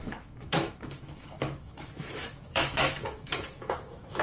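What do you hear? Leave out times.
Unpacking a shrink-wrapped metal Upper Deck The Cup card tin: irregular crackling of plastic wrap and clicks of the metal tin and cardboard box being handled.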